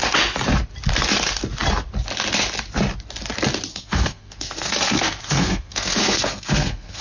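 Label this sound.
slime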